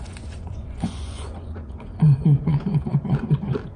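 Close-miked eating of a crispy fried chicken drumstick: a faint click about a second in, then a run of rapid low rhythmic mouth sounds, about five a second, as she chews with her mouth closed.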